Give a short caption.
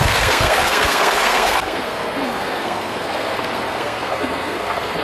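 Shallow stream water rushing through a woven bamboo fish trap.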